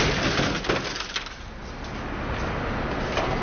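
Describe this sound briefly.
Televisions tipped over the side of a scrap bin, landing with crashes and cracks of breaking glass and plastic.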